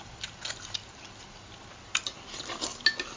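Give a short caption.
Close-miked chewing and biting of people eating chicken adobo and rice by hand, with many small sharp wet clicks from mouths and fingers.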